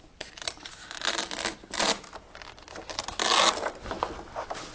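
Large paper sheet being pulled off a tri-fold display board: a run of rustling and crinkling, loudest about three and a half seconds in.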